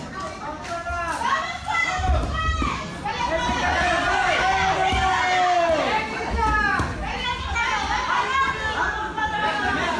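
Spectators shouting and calling out during an amateur boxing bout, several voices overlapping, with one long held shout a few seconds in.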